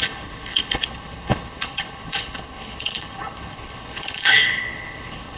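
Ratchet socket wrench clicking in short quick runs as it turns the oil drain plug back in, with scattered light metal clicks and taps. The loudest, about four and a half seconds in, is a sharp metallic clink that rings briefly.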